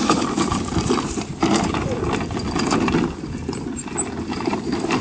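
Footsteps and movement crunching on gravelly dirt, a continuous low crackle with scattered small ticks.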